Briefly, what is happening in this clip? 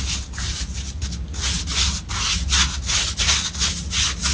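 Bristle paintbrush scrubbing stain onto a log in quick, repeated strokes, each a short soft swish.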